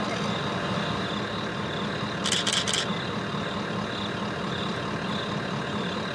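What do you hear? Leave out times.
A vehicle engine idling steadily.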